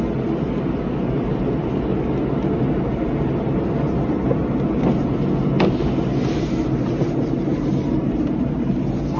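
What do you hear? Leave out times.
Steady road noise inside a car driving on a wet road in rain: engine and tyre hiss, with a couple of faint clicks.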